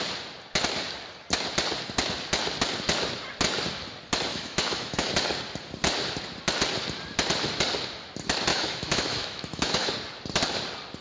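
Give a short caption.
Consumer firework cake firing.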